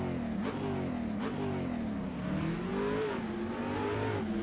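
An engine revving, its pitch rising and falling several times as the throttle is blipped, then holding steadier near the end.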